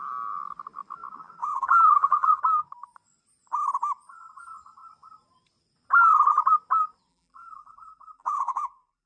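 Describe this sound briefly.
Zebra dove (perkutut) cooing.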